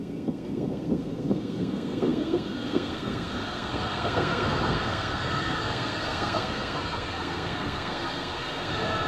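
Steam push-pull train of a Midland Railway Johnson 0-4-4 tank engine and coach running on the track: a low rumble, joined from about three seconds in by a steady higher hiss.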